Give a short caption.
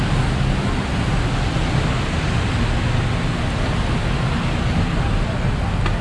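Steady city traffic on rain-wet roads, a dense rumble and hiss of many vehicles, with low wind rumble on the microphone.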